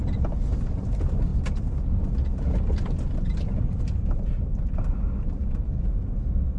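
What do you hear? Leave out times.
Heavy truck's diesel engine running steadily as the rig drives slowly, a deep continuous rumble.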